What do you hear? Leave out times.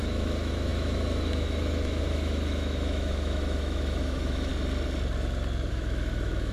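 Honda NC750X's parallel-twin engine running steadily while riding.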